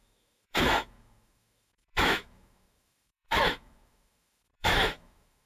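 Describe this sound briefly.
A man's forceful exhalations.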